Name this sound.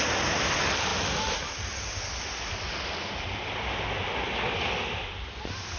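ocean waves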